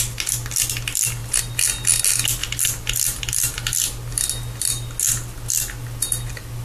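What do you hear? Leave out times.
Front drag of a Shimano FX4000FA spinning reel clicking as the drag knob is turned and the drag tested. A few scattered clicks come first.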